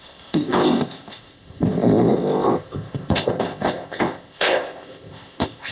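Heavy denim jeans being handled and drawn out at a sewing machine: two stretches of fabric rustling, then a run of sharp clicks and knocks.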